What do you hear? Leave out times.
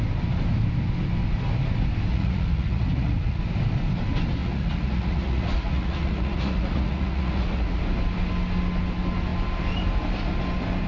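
JR 103 series electric train running at speed, heard from inside one of its motor cars. Traction-motor and gear hum sits over a steady rumble of wheels on rail.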